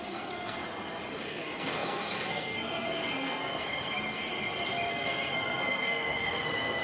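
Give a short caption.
An electric commuter train pulling away and gathering speed, its traction motors giving off an inverter whine of several tones that slide in pitch, one falling and one rising.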